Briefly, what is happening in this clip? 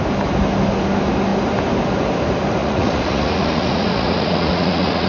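JR West W7 series Hokuriku Shinkansen train pulling slowly into the platform and coming to a stop: a steady rumble with a low hum.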